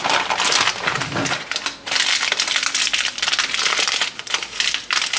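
Ration packaging crinkling and rustling as it is handled: first the thin clear plastic bag, then a foil sachet, in several bursts with short breaks.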